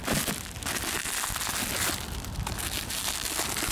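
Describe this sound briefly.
Plastic courier mailer bag and its packing tape crinkling and rustling continuously as it is handled and cut open with a folding knife, with frequent sharp crackles and a few short pauses.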